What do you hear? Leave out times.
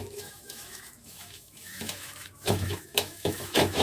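A hand squeezing and tossing a moist mix of soaked soya chunks, cornflour and chopped vegetables in a bowl.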